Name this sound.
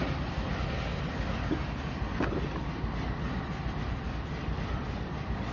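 train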